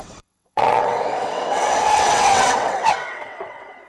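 Hitachi C10FCE miter saw running through a 45-degree cut in a piece of door trim. It starts suddenly about a second in and dies away after about three seconds.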